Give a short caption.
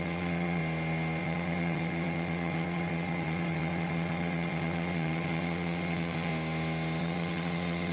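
Honda four-stroke outboard motor running steadily at cruising speed, pushing a small boat along. A constant hum at one even pitch, with no change in speed.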